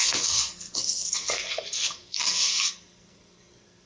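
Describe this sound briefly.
Hook-and-loop (Velcro) strap of a manual blood-pressure cuff being pulled and pressed shut around a lower leg.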